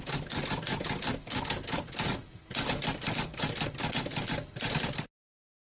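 Typewriter typing: a rapid run of keystrokes with a short break about halfway, cutting off abruptly shortly before the end.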